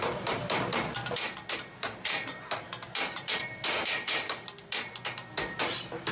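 Metal spatula and fork clacking and tapping on a steel teppanyaki griddle: many sharp clacks in quick, uneven succession.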